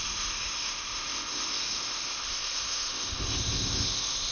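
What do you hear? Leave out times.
Clockwork self-timer of a Yashica FX-7 35mm SLR running down with a steady high-pitched mechanical whirr.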